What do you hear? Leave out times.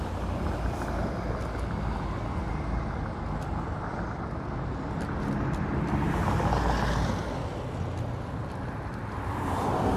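City street traffic heard from a bicycle-mounted action camera, with wind rumbling on its microphone.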